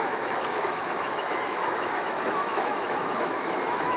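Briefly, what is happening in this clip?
Paddle steamer Waverley's side paddle wheels churning the water as she passes close by, a steady rushing splash together with her wash.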